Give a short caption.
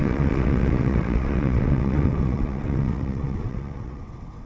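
Wind buffeting the microphone with a motorbike's engine running underneath while riding along a street.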